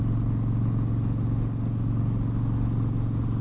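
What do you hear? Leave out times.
2017 Harley-Davidson Street Bob's V-twin running through Vance & Hines Short Shots straight pipes while cruising at a steady pace.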